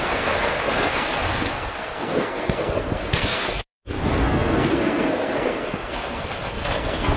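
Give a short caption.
Wind rushing over an action camera's microphone together with a snowboard sliding and scraping over snow at speed, a steady rushing noise.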